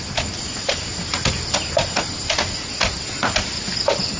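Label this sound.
insects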